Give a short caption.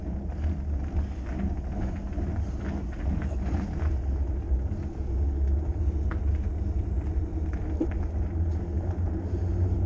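Fat bike rolling along a paved lane, heard from a camera on the bike: a steady low rumble of tyre noise and wind on the microphone.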